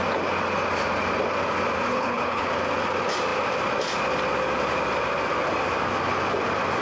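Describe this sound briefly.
A DD51 diesel-hydraulic locomotive with its two V12 diesel engines working as it pulls a train of coaches away.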